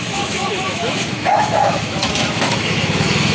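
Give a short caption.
Motorcycle engine revving up and back down close by over street noise and background voices.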